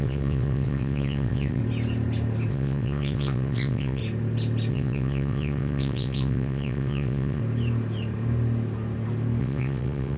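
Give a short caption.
A motor engine running.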